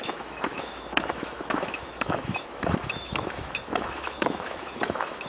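Footsteps of people walking on an asphalt road, sharp steps at about two a second, with faint high clinks between them.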